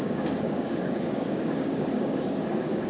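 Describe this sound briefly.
City feeder bus running: a steady low engine and road noise with a few faint clicks.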